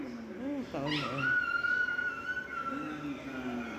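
People talking, with a high, steady whine that sweeps up sharply about a second in and then holds one pitch for nearly three seconds.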